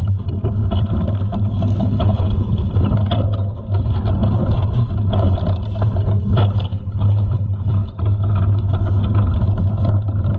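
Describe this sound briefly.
Mountain bike ridden downhill on a rough dirt trail, heard through an action camera's microphone: a constant low wind rumble on the mic, with frequent rattles and knocks from the bike over bumps.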